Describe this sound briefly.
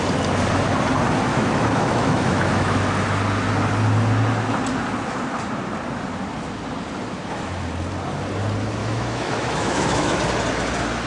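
Road traffic passing along a town street.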